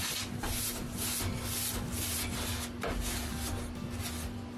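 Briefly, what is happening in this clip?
A long-handled brush swishing and scraping its bristles along wooden shelf boards.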